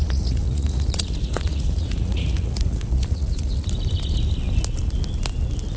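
Campfire crackling, with irregular sharp pops and snaps over a steady low rumble of wind.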